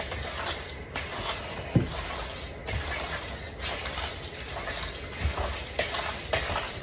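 Fingers kneading a raw ground turkey meatloaf mixture in a plastic bowl: faint, irregular wet squishes and squelches, with one sharper knock about two seconds in.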